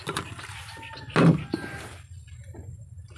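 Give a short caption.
Metal camping cookware being handled: a few sharp clinks and knocks as an aluminium pot set, pot stand and brass alcohol stove are picked up and set down.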